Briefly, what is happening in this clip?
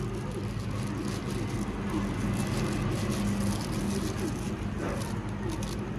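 Busy street ambience: motor traffic and background voices over a steady low hum, with scattered small clicks and clatter.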